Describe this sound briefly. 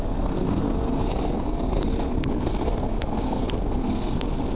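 Narrow-gauge steam train running, heard from aboard.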